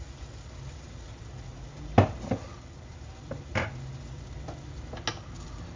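Pancake batter sizzling faintly in a hot buttered stainless steel frying pan, with a few sharp clicks and knocks of kitchen utensils, the loudest a little over one and a half seconds in.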